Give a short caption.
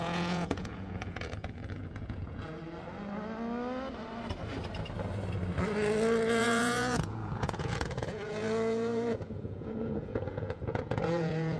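Rally car engine driven hard on a mountain stage.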